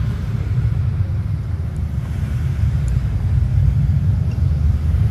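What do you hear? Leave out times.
A loud, steady, deep rumble with a faint hiss above it.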